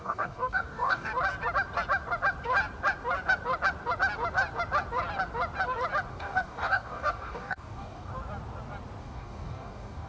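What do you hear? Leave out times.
A flock of Canada geese honking in flight, many overlapping honks at once.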